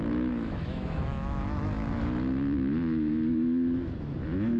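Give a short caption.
Motocross bike engine heard close up from the rider's camera, revving up and dropping back again and again as the throttle is opened and shut through the corners and straights, with brief dips where the rider shuts off.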